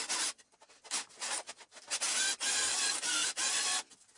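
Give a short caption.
Hand-held cutting tool scraping and paring wood out of a round recess in a pine strip, in irregular bursts of rasping strokes with short pauses between.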